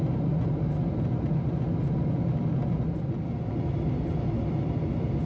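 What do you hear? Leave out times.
Steady low drone inside the cabin of an Airbus A350-1000 airliner in flight: engine and airflow noise, even throughout.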